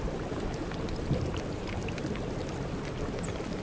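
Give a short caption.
Rain and thunderstorm ambience: steady rain hiss.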